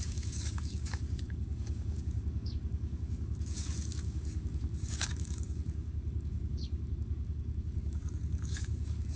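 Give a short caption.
A steady low rumble, with short crackling rustles of dry straw now and then.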